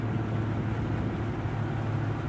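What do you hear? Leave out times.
Motorboat engine running under way while towing.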